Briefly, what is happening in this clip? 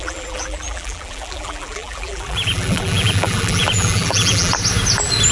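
Small birds chirping and calling in short high trills.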